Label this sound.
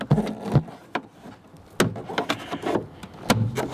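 plastic trim panel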